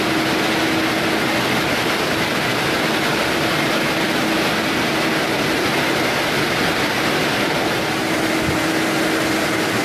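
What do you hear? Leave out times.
N&N Mixer Cooker 1600S running, its mixing paddles stirring a batch as it heats.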